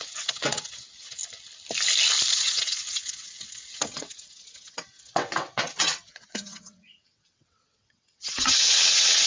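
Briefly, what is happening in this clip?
Whole silver carp deep-frying in hot oil in a kadai, a loud steady sizzle.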